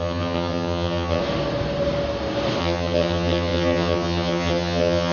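Steady mechanical drone with a high whine that sinks slightly in pitch.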